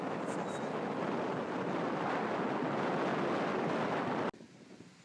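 Wind buffeting the microphone of a phone carried on a moving motorbike, a loud even rush over the road noise. It cuts off suddenly about two-thirds of the way through, leaving faint street ambience.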